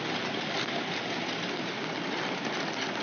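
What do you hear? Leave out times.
Steady rain falling on a wet street: an even hiss of rain and splashing water.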